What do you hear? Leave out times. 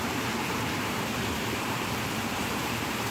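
Heavy rain falling steadily on a tin roof: a dense, even hiss at a constant level.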